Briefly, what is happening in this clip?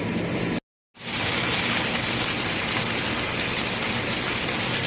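Sliced mushrooms sizzling in a hot frying pan as a steady hiss over a low hum.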